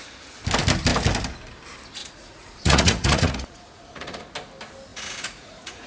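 Fists pounding on a wooden door in two loud bouts of rapid blows, about two seconds apart, followed by a few faint knocks.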